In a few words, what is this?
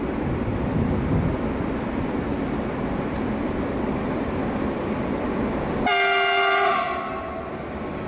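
freight train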